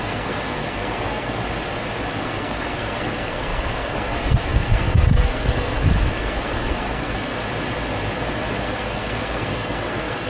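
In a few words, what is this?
room tone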